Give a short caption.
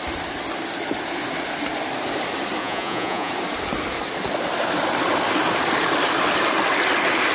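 Shallow rocky stream rushing and splashing over stones.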